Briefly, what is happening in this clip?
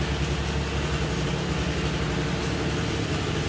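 Turbocharged, methanol-fuelled 2.0-litre four-cylinder of a 1987 VW Jetta drag car running loud and steady, holding one pitch with no rev rise.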